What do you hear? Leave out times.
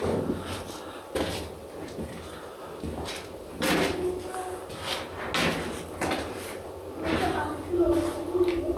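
Footsteps and scattered sharp knocks in a carved-rock tunnel, spread unevenly.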